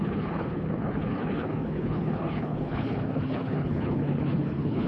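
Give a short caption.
Four Wright Cyclone radial engines of a B-17 Flying Fortress, with the radial engines of C-47 Dakotas in formation, droning as the aircraft fly by. The drone grows steadily louder as the B-17 passes close overhead.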